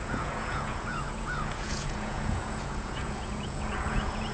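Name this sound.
bird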